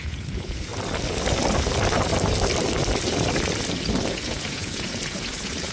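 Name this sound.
sizzling meat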